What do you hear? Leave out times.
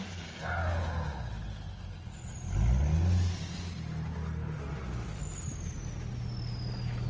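Ford Super Duty pickup's Power Stroke diesel engine heard at the exhaust pipe, running loudly and revved up a few times.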